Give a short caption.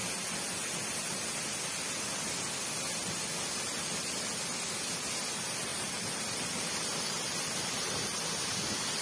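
Rushing water of a waterfall, a loud steady hiss.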